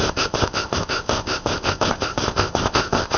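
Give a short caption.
Bow drill in use: a poplar spindle sawed back and forth by a bow grinds in a willow hearth board, a fast continuous wooden rubbing with a steady high squeak running through it. The hearth is smoking, the friction charring the wood toward an ember.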